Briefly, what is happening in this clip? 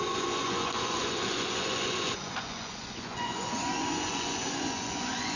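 High-pitched, jet-like engine whine that sweeps up and falls back in pitch again and again, as if passing close by, over a steady tone.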